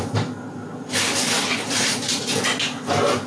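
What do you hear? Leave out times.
Refrigerator door being opened and packages handled inside it.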